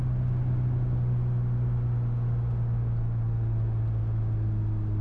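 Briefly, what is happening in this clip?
SR20DET turbocharged four-cylinder engine in a 1973 Datsun 240Z running steadily at cruise.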